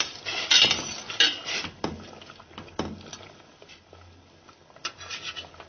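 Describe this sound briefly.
Metal ladle clinking and scraping against the sides of a stainless steel pot while stirring water with herb leaves, cloves and garlic.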